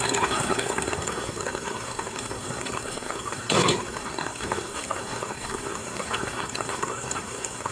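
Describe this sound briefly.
Shrimp in coconut milk boiling in a wok, a steady bubbling simmer, with a few sharp knocks over it.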